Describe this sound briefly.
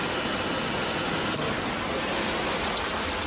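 Steady low hum of a commercial convection oven's fan, with a couple of light clicks.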